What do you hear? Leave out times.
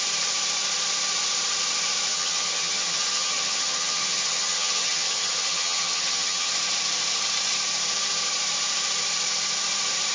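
Belt grinder running steadily: a constant motor hum under a loud, even hiss.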